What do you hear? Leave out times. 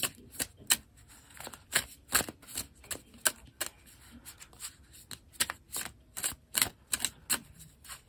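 A tarot deck being shuffled by hand.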